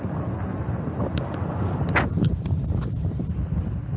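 Bicycle rolling along a paved path: a steady low rumble from the tyres, with a run of sharp clicks and rattles from bumps in the paving starting about two seconds in.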